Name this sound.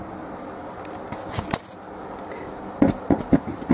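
speaker woofer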